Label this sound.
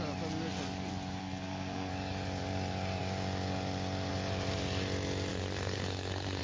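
brushcutter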